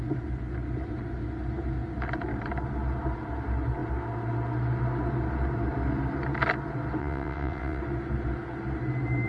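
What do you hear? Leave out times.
BMW M2's turbocharged straight-six engine running steadily under way on a wet track, with a low rumble of tyres and road underneath.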